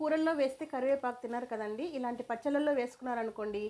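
A woman speaking in continuous narration; no other sound stands out.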